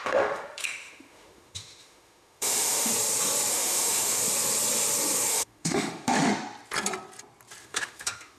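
Kitchen tap running for about three seconds, switched on and off abruptly, with pots and dishes clattering and knocking before and after.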